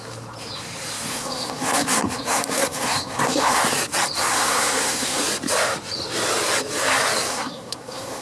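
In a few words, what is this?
cloth wiping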